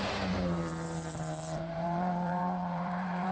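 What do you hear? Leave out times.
A rally car approaches at full power on a snowy stage.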